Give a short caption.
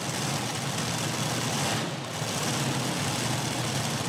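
Multi-V8-engine modified pulling tractor idling, a loud steady rumble from its engines running together.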